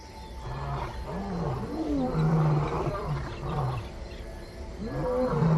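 African lions roaring at night: a run of deep roars and shorter grunting calls, starting about a second in, easing off just past the middle, then starting up again near the end.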